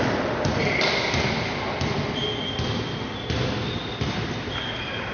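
Sports hall ambience: basketballs bouncing on the court with an echo, over a background of voices. A few high squeaks from sneakers come through in the second half.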